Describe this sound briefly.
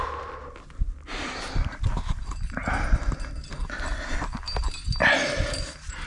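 A rock climber breathing hard: a run of loud, gasping breaths.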